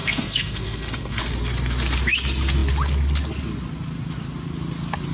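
Young macaques squealing while they wrestle: two short high-pitched squeals, one about half a second in and one near two and a half seconds in, with a low rumble in between.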